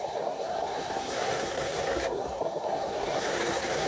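Radio-controlled dump truck's electric drive motor and gearbox running with a steady whir as it drives over loose soil.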